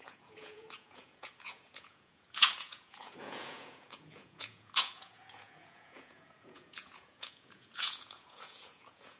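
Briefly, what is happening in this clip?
Close-miked eating: crisp fried papad crunching in sharp bites, about ten in all, with softer chewing between them.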